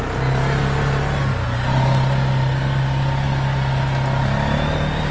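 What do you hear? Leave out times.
Four-wheeler's engine running as it drives over rough ground.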